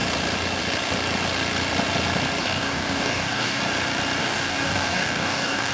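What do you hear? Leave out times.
Electric jigsaw running and cutting clear acrylic sheet along a curved outline: a steady machine buzz with a constant high whine.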